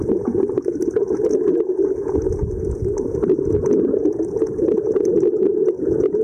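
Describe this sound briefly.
Underwater sound picked up through a camera's waterproof housing: muffled rushing and gurgling of water around a swimming snorkeler.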